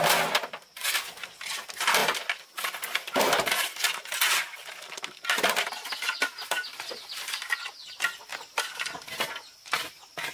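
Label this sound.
knocking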